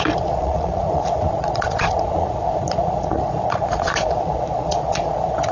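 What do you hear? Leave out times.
Scattered sharp plastic clicks and crackles from a thin clear plastic mold tray flexing as soft clay shapes are pushed out of it, a few of them louder snaps, over a faint steady hum.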